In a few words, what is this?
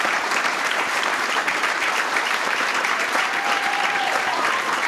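applause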